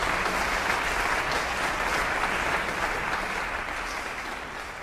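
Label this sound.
applause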